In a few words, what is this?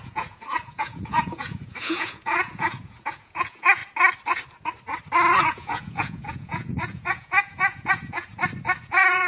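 dog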